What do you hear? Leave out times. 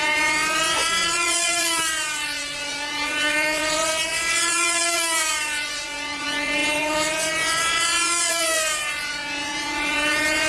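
Control-line model airplane engine running at full power as the tethered plane circles the pilot.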